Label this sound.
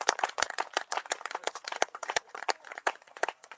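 applause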